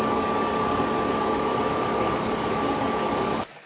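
Kubota M4 tractor's diesel engine running at a steady speed with a constant hum, then stopping abruptly about three and a half seconds in, followed by a single sharp click.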